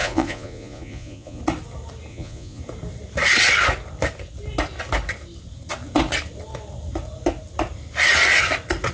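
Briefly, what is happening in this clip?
Wire whisk beating thick madeleine batter in a plastic mixing bowl: quick, irregular clicks and taps of the wires against the bowl, with three louder hissing rushes spread through.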